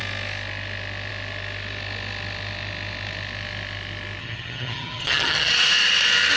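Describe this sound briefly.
Electric straight-knife cloth cutting machine running, its vertical reciprocating blade cutting through a tall stack of fabric layers: a steady low hum.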